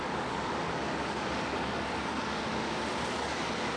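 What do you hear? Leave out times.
Shantui crawler bulldozer's diesel engine running under load with its steel tracks clattering as it pushes dirt, a steady din with an occasional clank.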